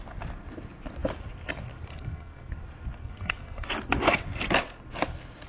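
Clear plastic packaging being handled and pulled open, giving irregular clicks and crinkles, with a cluster of sharper snaps about three and a half to four and a half seconds in.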